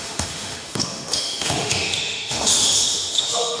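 A basketball being dribbled and bounced on a court during live play: a few irregular sharp bounces in the first second and a half, with short high squeaks later on.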